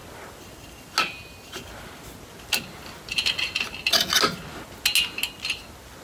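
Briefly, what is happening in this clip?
Scattered sharp clicks and light metallic clinks of small parts and a hand tool being handled on a tractor hydraulic lift cover.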